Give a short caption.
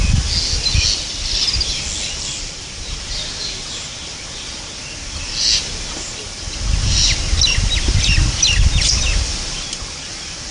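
Outdoor rural ambience with birds chirping again and again in short high calls.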